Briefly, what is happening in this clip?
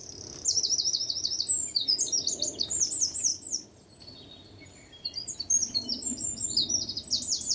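Small songbirds singing.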